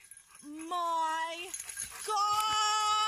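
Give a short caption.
Three long drawn-out vocal calls.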